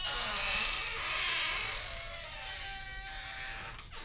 Sound effects > Objects / House appliances
squeaky wood door 02
Squeaky wood door opening
opening, open, wood, door, squeak